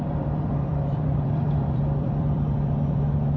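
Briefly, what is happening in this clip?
Semi-truck air horn blown in two blasts over steady highway road and engine noise heard from inside a moving vehicle. Later a short horn toot, and a truck's engine swells and fades as it passes.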